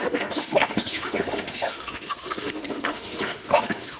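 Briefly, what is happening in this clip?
Close-miked ASMR mouth sounds of eating soft jelly candy: chewing and sucking, with many small irregular clicks and smacks.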